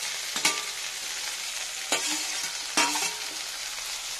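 Water spinach sizzling in hot mustard oil and garlic in a kadai, with a metal slotted spatula clinking sharply against the metal plate and pan about three times as the greens are scraped in.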